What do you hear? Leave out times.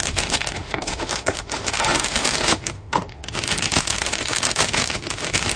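Tomica toy and its cardboard box being handled.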